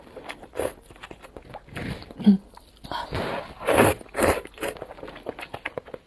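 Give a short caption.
Slurping and chewing noodles in spicy broth: repeated wet slurps with chewing between mouthfuls.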